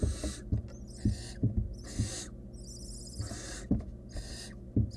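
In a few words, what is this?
owl nestling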